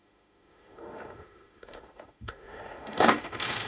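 Handling noises at a fly-tying vise: a few light clicks about two seconds in, then a louder scraping rustle near the end as the finished fly goes back into the vise jaws.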